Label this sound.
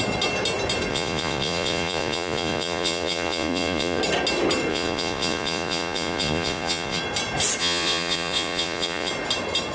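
train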